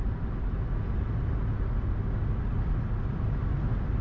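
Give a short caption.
Steady road noise of a car driving along, a low rumble of engine and tyres that holds even throughout.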